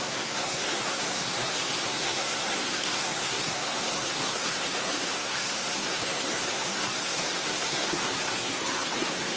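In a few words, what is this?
stream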